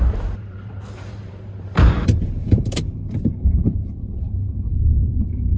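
A sudden thump, then a car door shutting with a few sharp clicks and knocks about one and a half seconds in, followed by a car engine running with a low, steady rumble heard from inside the cabin.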